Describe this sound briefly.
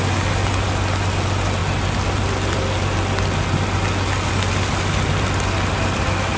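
City traffic on a snow-covered street: a steady low hum of engines under a constant hiss, like tyres running through wet snow and slush.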